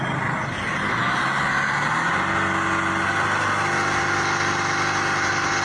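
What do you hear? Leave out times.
Car engine running while its exhaust blows out black sludge with a thick rushing, spattering noise.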